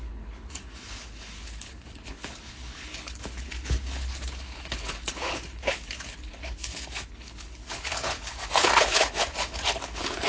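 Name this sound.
plastic film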